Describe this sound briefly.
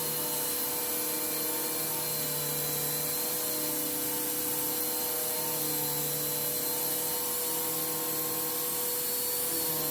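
Bissell Lift-Off Revolution Turbo upright vacuum cleaner running steadily while it is pushed over carpet, picking up hair and fluff.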